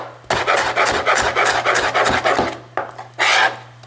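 Chef's knife chopping a red onion on a plastic cutting board: quick strikes, about five a second, then a single longer sound of about half a second near the end.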